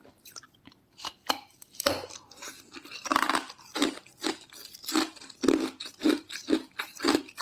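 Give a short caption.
Hard clear ice being bitten and chewed.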